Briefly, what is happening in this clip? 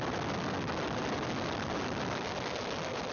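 Onboard sound of an open-cockpit Peugeot racing prototype at speed: the engine running under heavy wind rush on the microphone.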